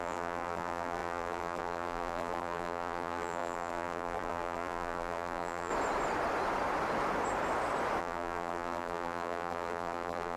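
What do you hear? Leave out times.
Steady rush of a clear mountain river flowing over stones.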